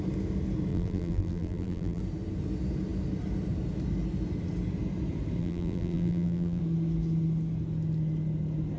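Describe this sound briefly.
Airliner cabin noise while taxiing: the steady rumble and hum of the jet's engines and airflow.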